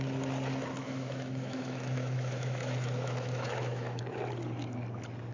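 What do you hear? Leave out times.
Steady low drone of several held tones, like a motor running, over scraping and clicking as a steel toy bulldozer's tracks and blade are pushed through wet sand and into shallow water.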